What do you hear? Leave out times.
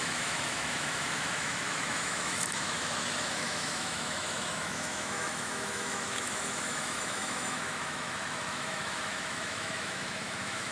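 Steady road-traffic noise from a highway.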